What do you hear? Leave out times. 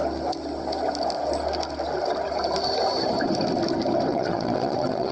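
Underwater sound on a scuba dive.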